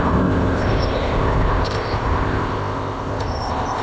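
High-speed catamaran ferry under way offshore, heard as a steady low rumble and rush from its engines and wake.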